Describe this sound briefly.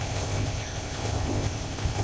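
Ford V8 engine idling steadily, heard up close from the open engine bay.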